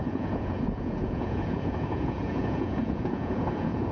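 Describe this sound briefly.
Express train's LHB passenger coaches running along the track, heard from an open door.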